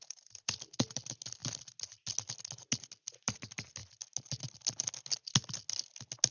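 Computer keyboard typing: a rapid, irregular run of crisp key clicks, several a second.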